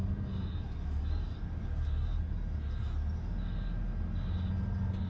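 Semi truck's diesel engine running at low speed, heard from the cab, with a short high beep repeating about every three-quarters of a second: the reverse alarm while the trailer is backed into its slot.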